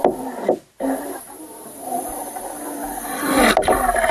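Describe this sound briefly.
Muffled water churning heard through an action camera's waterproof housing underwater.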